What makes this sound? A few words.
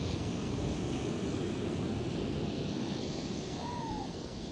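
ocean waves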